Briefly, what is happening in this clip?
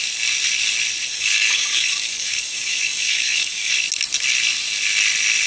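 Kitchen knife edge being sharpened on a 1500-grit diamond stone in a guided sharpener: a faint hissing scrape of steel on the diamond plate that swells and fades from stroke to stroke.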